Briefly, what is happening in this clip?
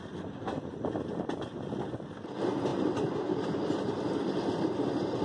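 Passenger express coach running at speed: wheels rumbling and ticking over the rail joints, mixed with rushing air at the open window.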